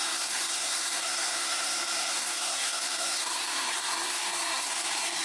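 DeWalt DCCS620 20-volt brushless battery chainsaw cutting through a square wooden post under load: a steady motor whine over the rasp of the chain in the wood. About three seconds in, the sound jumps to another cut and the pitch shifts slightly.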